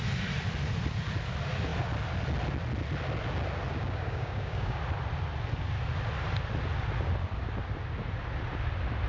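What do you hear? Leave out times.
Airbus A330-300 jet engines spooling up to takeoff thrust.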